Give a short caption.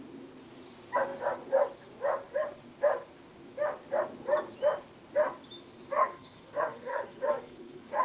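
A dog barking: a few single barks.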